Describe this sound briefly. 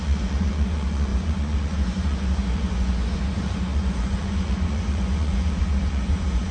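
Amtrak GE Genesis diesel locomotive idling at a standstill, a steady low rumble.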